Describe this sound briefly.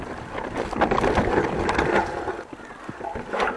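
Wind buffeting the microphone and the knobby tyres of a Giant Trance full-suspension mountain bike rumbling over a dirt forest singletrack at speed, with the bike's chain and frame rattling over bumps. The noise dips a few times as the pace eases.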